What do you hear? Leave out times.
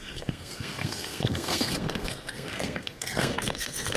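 Crunching and scraping on crusty, snow-covered ice, with clothing rustling, as someone moves and kneels by the ice hole. Irregular crunches throughout.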